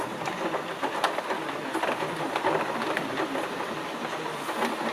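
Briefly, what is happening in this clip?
Heavy rain pattering steadily on a window, a dense spatter of countless small drop impacts.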